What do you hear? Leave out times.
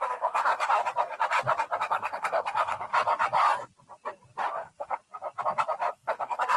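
Pen stylus scrubbing rapidly back and forth on a drawing tablet's surface to erase handwriting: a run of quick scratchy rubbing strokes.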